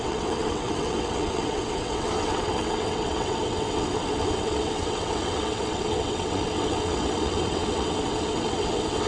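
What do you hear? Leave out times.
TIG welding arc on steel, a steady, even hiss with a hum under it, the quiet arc that the welder calls peaceful and calming.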